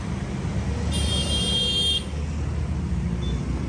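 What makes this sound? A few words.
traffic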